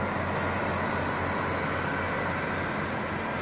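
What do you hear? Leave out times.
Freight train passing at walking-to-moderate speed behind a diesel locomotive, the covered wagons rolling by on the rails with a steady, low pulsing rumble.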